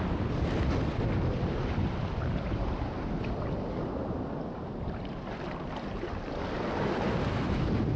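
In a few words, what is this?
ocean surf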